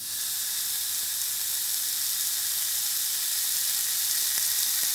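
Barbecue-glazed beef short rib sizzling steadily on a hot grill grate, with a few faint pops near the end.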